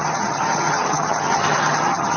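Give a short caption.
A steady, high-pitched chorus of insects trilling with a rapid pulse.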